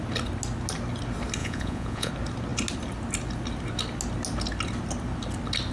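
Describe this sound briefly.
Close-up gum chewing.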